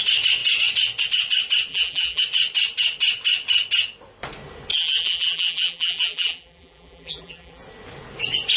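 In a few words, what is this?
kingfisher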